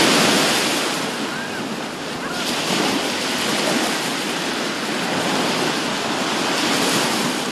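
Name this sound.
ocean waves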